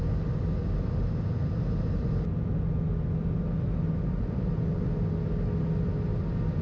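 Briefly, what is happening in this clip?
Airbus A319 cabin noise during descent: a steady rumble of jet engines and airflow with a few steady engine tones.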